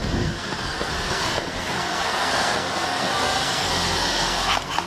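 Steady rushing noise from a player moving fast with an action camera, the wearer's own movement and gear rubbing on the microphone. Near the end a quick, even run of clicks starts, about six or seven a second.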